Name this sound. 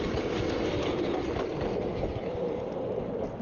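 steam railcar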